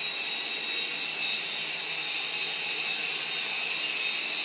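Small toy helicopter's electric motor and rotor whirring steadily in flight: an even faint hiss with a thin high whine.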